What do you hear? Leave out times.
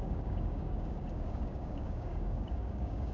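Steady low rumble of motor vehicles on the road, an even noise heaviest in the low range, with no distinct pass-bys or horns.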